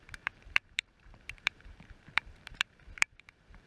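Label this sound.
rain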